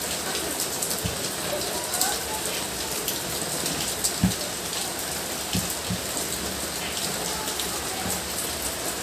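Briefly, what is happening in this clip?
Steady rain falling, with scattered small clicks and mouth sounds of someone eating rice and curry by hand.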